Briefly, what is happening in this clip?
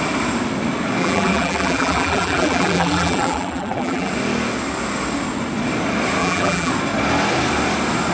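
Small gasoline engine of a radio-controlled buggy, running on biofuel, buzzing steadily with a high-pitched whine.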